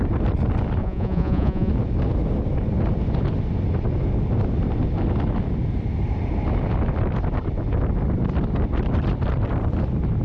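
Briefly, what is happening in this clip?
Wind rushing and buffeting over the microphone of a camera held at a moving train's window, over the steady rumble of the train running along the track.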